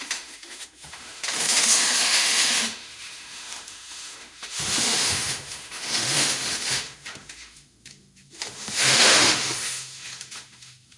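Several bursts of rustling and scraping, each about a second long, with quieter shuffling between: things being handled and moved close by.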